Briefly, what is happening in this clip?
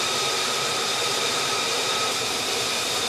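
F-35 fighter's Pratt & Whitney F135 jet engine running on deck as the jet taxis.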